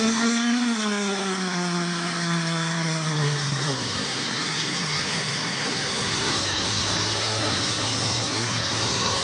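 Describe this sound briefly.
Turbocharged diesel engine of a Light Pro Stock pulling tractor working under full load as it pulls the sled.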